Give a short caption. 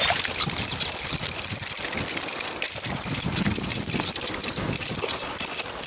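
Trout stream trickling, with splashing and sloshing in the water as a small brown trout is played and brought in.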